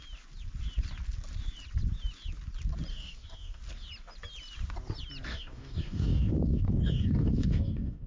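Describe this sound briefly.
Chickens calling: a rapid, continuous stream of short high peeps.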